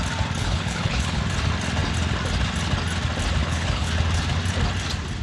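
An old engine running steadily at low speed: a low rumble with a regular light ticking over it.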